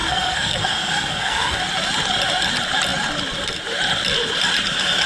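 Spinning reel being cranked steadily, its gears whirring as line is wound in on a hooked crucian carp. The reeling stops right at the end.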